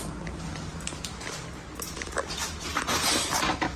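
Footsteps and light clicks on a tile floor, then a burst of rustling and clicking near the end as a window shade is pushed aside, over a steady low hum.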